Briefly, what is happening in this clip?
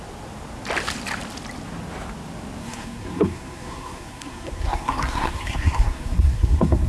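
Knocks and bumps on a kayak's hull with water movement around the boat.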